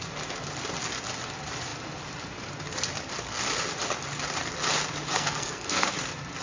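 Clear plastic cereal bag crinkling and rustling as it is folded and pressed shut by hand, with louder bursts of crinkling from about three seconds in.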